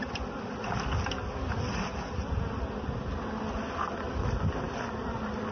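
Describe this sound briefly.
Bees buzzing in a steady hum around a wild hive being robbed of honey, with occasional knocks from gear being handled.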